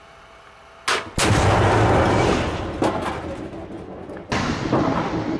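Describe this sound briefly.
Heavy weapons fire: two sharp bangs in quick succession.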